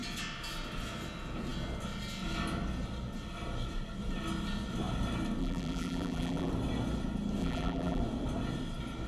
fence wires near Silbury Hill and Long Barrow
contact mics on fence wire catching wind and grass sounds